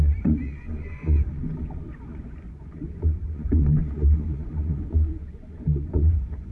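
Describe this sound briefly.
Six-person outrigger canoe being paddled at sea, heard from the steering end.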